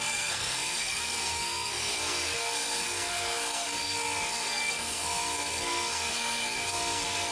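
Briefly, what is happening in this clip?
Table saw ripping a sheet of 1/2-inch pressure-treated plywood: a loud, steady cutting noise with the saw's held whine over it.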